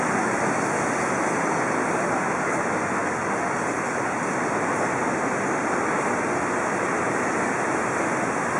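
Steady, even rush of surf breaking on the beach.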